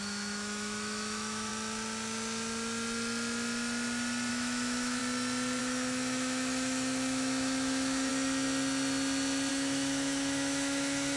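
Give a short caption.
Suzuki sport motorcycle engine under hard acceleration.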